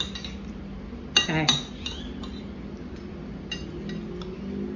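A metal spoon and fork clink lightly against a plate, a few times near the start, as a mouthful of rice is scooped up.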